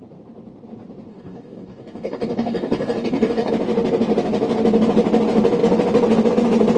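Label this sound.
steam locomotive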